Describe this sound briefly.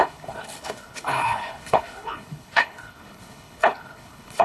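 Kitchen knife chopping raw potato on a wooden cutting board.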